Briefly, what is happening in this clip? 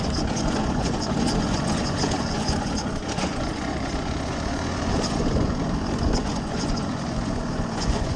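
Yamaha RX135's single-cylinder two-stroke engine running as the bike is ridden off-road, its pitch rising and falling with the throttle. Short knocks and rattles from the bike come in over the bumps.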